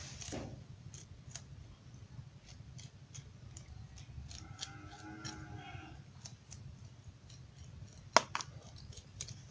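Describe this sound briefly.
A hilsa fish being cleaned in a plastic basin of water, its scales rubbed and scraped off by hand: irregular scratchy clicks and light water sloshing.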